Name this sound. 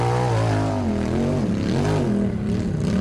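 UTV engine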